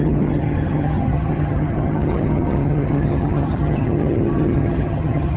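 Outdoor ambience: a thin, steady high insect trill over a low rumble, with faint distant voices.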